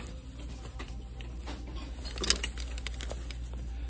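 Clothes being handled on a store rack: a few light clicks of plastic hangers and fabric rustling as a pair of khakis is turned over, over a steady low hum.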